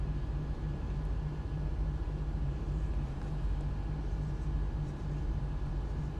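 A steady low machine hum with a faint, regular throb.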